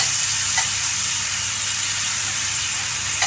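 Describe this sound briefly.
Marinated chicken pieces shallow-frying in a little hot oil in a nonstick frying pan: a steady sizzle, with a few light ticks scattered through it.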